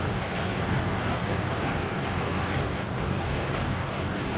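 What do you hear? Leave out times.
Six-cylinder turbo diesel engine of a 2004 Versatile 2210 tractor idling steadily.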